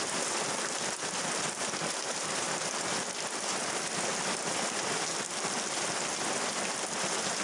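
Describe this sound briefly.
Water falling onto rocks and spattering, a steady, unchanging splashing hiss.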